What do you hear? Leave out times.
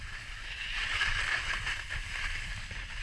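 Skibike skis hissing and scraping over packed snow on a fast downhill run, with a low rumble of bumps underneath.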